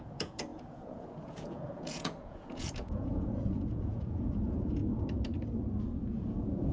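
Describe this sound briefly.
Light metallic clicks and clinks of hand tools.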